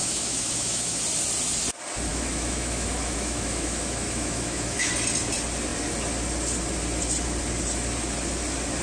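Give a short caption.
Jonsen SGP1000 deburring machine running.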